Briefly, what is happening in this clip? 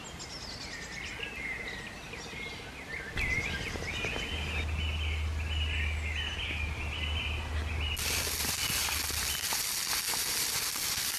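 Woodland birds singing, with many short chirping phrases.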